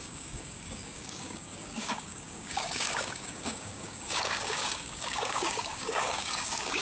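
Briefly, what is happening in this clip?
Hands splashing and sloshing in shallow muddy water, groping in the mud for catfish, in irregular short bursts.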